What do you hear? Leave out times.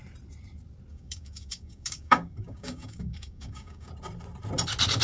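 A few small clicks and knocks of handling.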